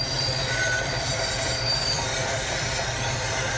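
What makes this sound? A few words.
model train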